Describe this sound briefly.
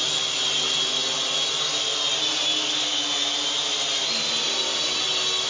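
Cheerson CX-33S tricopter's motors and propellers running as it hovers: a steady high-pitched whine over a lower hum, the pitch wavering slightly.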